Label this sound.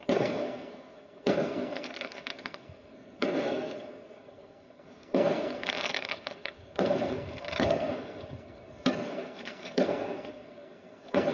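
fireworks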